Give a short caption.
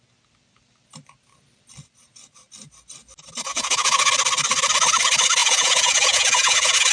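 A hacksaw cutting a thin workpiece clamped in a bench vise, in steady back-and-forth strokes.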